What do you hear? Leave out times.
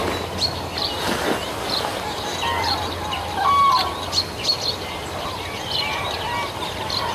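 A flock of common cranes calling, many short trumpeting calls overlapping one another.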